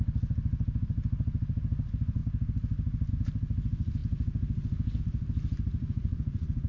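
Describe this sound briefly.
ATV engine running steadily under way, with scattered knocks and rattles from the machine over rough ground.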